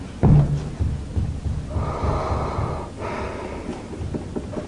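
A man breathing near a microphone: two long breaths about two and three seconds in. Before them, about half a second in, comes a bump that is the loudest sound.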